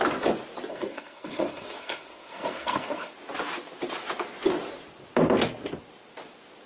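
Irregular knocks, clicks and rustles of someone moving about and handling things, with a louder clatter of knocks about five and a half seconds in.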